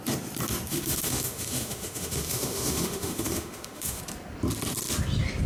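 Packing tape being peeled off a cardboard box: a crackle of many rapid small clicks in uneven pulls, dipping quieter about three and a half seconds in.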